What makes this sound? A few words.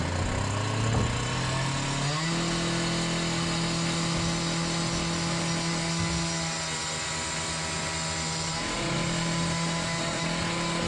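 disc cutter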